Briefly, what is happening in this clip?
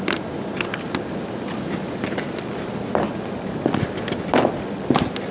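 Footsteps on brick paving, a scatter of short light taps.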